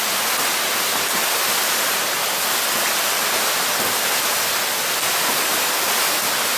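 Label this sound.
swimmers splashing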